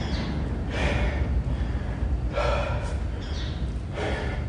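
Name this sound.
breathing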